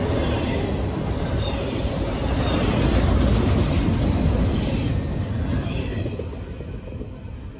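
Freight train of double-stack container well cars rolling past close by, a heavy rumble of wheels on rail with high-pitched wheel noise. The sound fades away as the last car passes, about six seconds in.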